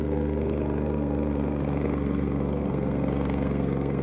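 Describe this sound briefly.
Western Star dump truck's diesel engine heard from inside the cab, pulling steadily.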